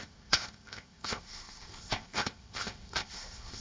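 A deck of tarot cards being shuffled by hand: a string of irregular sharp snaps as the cards drop and strike each other, with soft rustling between them.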